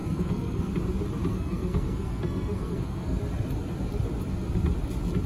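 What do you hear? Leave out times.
A car driving.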